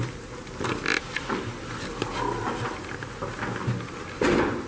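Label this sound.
door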